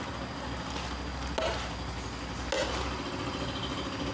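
Two sharp clinks about a second apart, each with a short ring, as a fork and spoon knock against a metal pot while cooked instant noodles are scooped out.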